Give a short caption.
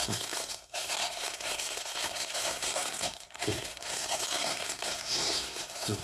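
Plastic packaging crinkling and tearing as a small clear acrylic enclosure is unwrapped by hand.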